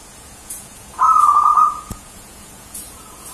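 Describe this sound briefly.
Zebra dove (perkutut) of the local Indonesian strain cooing.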